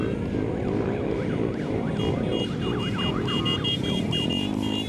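A large crowd of motorcycles running together, with horns honking in pulses and a quick siren-like yelp rising and falling over and over for a couple of seconds. A deeper horn sounds near the end.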